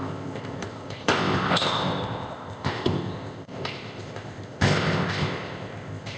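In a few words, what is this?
volleyball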